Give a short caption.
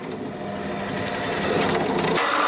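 Drill press running with a twist bit boring through a small aluminium plate.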